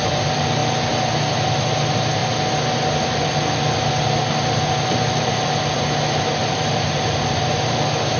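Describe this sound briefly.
Electric pedestal fan running steadily: a constant whirring rush with a low hum and a steady higher-pitched whine.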